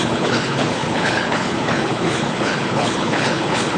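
Sneakers landing on a tile floor in a steady, repeated patter as a person runs in place with high knees.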